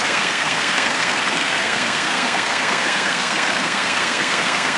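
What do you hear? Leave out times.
Water from small waterfalls pouring over rock ledges into shallow pools: a steady, even rush.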